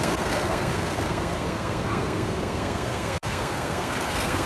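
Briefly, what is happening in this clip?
Fast mountain river rushing over rocks: a steady, loud wash of white water, broken by a few very brief dropouts.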